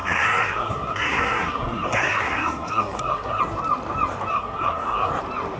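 Seagull giving its long call: three long harsh cries, then a fast run of short yelping notes, about five a second, dying away near the end.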